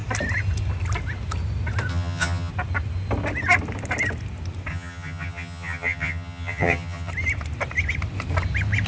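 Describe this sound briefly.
Ducklings calling with many short, high peeps and quacks, over light splashing of water in a shallow plastic kiddie pool. A steady low rumble runs underneath.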